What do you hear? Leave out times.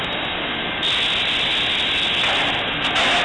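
Steady loud running noise of a Cincinnati Maxim 630 horizontal machining center and its shop machinery under power, with a thin steady high whine.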